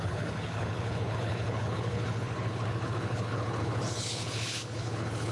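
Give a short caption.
Lead diesel-electric freight locomotives running with a steady low engine drone and a few steady whining tones as the train creeps slowly forward. Short hisses break in a few times.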